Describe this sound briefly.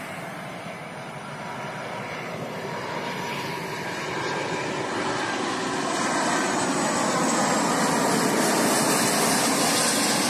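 Jet engines of a twin-engine airliner on landing approach passing low overhead.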